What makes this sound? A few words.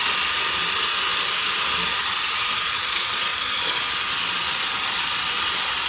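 hand mixer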